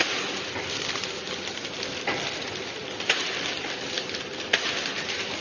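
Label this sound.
packing machine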